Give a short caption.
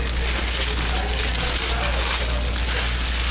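Wrappers of Bowman University Chrome trading-card packs crinkling and tearing as the packs are opened.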